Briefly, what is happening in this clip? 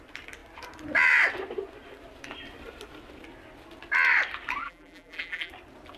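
House crows cawing.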